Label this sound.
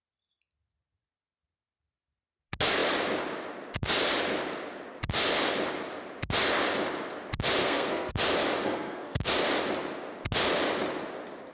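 rifle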